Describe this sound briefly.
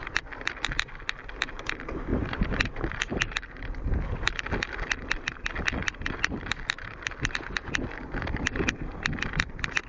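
Mountain bike ridden hard over rough trail: a constant clatter of rattles and clicks from the bike as it bounces over the ground, with tyre noise and wind on the microphone.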